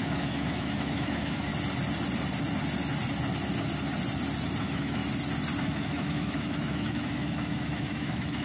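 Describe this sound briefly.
Combine harvester running while harvesting rice: a loud, steady engine and threshing-machinery drone with a constant hum that does not change.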